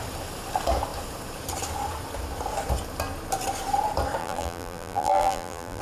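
Metal spoon scraping and clinking against a stainless-steel pot as boiled beef ribs are spooned into a wok of frying spice paste, which sizzles lightly. A loud metallic clank with a short ring comes about four and a half seconds in.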